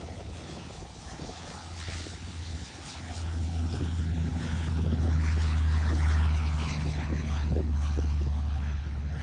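Rockwell Commander 690's twin Garrett TPE331 turboprop engines and propellers running up, a low steady drone with a higher whine over it. The drone swells about three seconds in, is loudest mid-way, and fades near the end as the aircraft moves off down the runway.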